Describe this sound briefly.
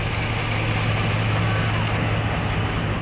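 Class 14 diesel-hydraulic locomotive D9526 passing close by, its Paxman V6 diesel engine giving a steady low drone over a broad rumble.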